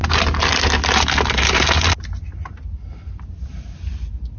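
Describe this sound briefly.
Plastic gnocchi packet rustling and crinkling as it is handled.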